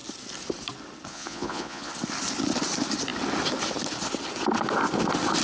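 Footsteps pushing through dense low shrubs and grass, with brush swishing and twigs snapping. It is quiet at first, grows busier from about halfway, and is loudest near the end.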